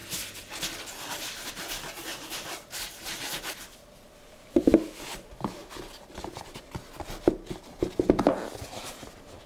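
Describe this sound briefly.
Hands working soft, high-hydration pizza dough on a floured marble board.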